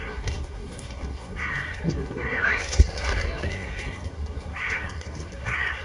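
A cat meowing once, a long call that rises and then falls in pitch, starting about two seconds in. A few short harsh calls come before and after it.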